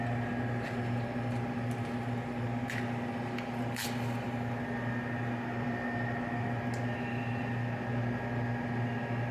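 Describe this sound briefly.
Steady electrical machine hum, with scattered soft clicks and taps from butter packets being peeled open and butter spread on a baked potato with a knife.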